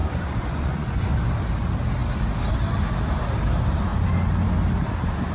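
Street ambience: a steady low rumble of passing road traffic.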